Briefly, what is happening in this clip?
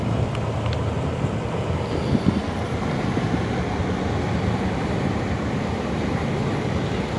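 Steady outdoor wind noise on a phone microphone.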